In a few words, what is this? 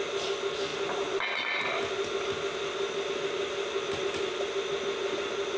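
stand mixer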